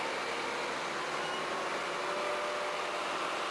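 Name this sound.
tractor engine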